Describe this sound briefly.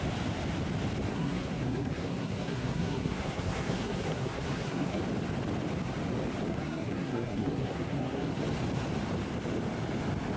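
Sea surf washing and breaking on a sandy shore, a steady rushing noise, with wind buffeting the microphone.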